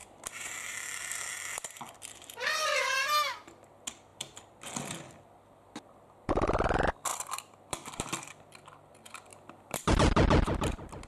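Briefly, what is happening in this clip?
Battery-powered Plarail toy train running on plastic track.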